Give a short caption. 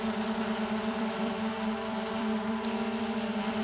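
Hubsan X4 Pro H109S quadcopter's motors and propellers humming at a steady pitch as it flies home on automatic return-to-home, with one brief dip in pitch late on.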